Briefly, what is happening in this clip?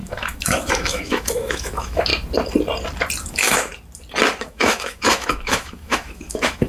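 A person eating instant ramen noodles close to the microphone: noodles slurped in.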